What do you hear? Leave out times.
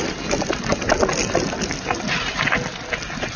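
Bicycle tyres rolling through mud, puddles and wet gravel on a dirt track.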